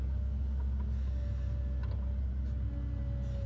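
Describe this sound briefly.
Cat 309 excavator running steadily under load, heard from inside its cab: a deep engine drone with a hydraulic whine on top that shifts slightly in pitch as the boom and bucket are worked.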